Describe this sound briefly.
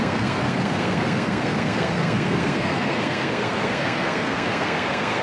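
Blue Origin New Shepard booster's BE-3 liquid-hydrogen/liquid-oxygen engine firing to slow the final landing descent: a steady, even rushing noise.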